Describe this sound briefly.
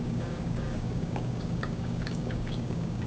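A toddler eating yogurt off a plastic spoon: small wet mouth sounds and soft, scattered clicks, over a steady low hum.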